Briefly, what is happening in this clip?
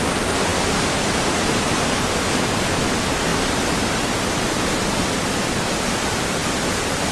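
Waterfall rushing steadily.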